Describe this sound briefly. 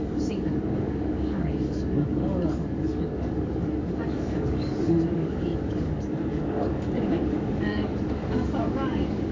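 Class 150 Sprinter diesel multiple unit running along the line, heard from inside the carriage: a steady low drone from the underfloor diesel engine and wheels on rail, with scattered faint clicks.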